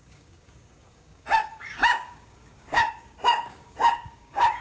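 A dog barking: six loud barks in quick succession, starting about one and a half seconds in.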